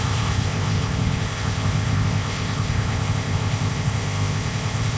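1967 Pontiac Firebird's 326 cubic-inch V8 with a four-barrel carburettor, idling steadily at an even pace.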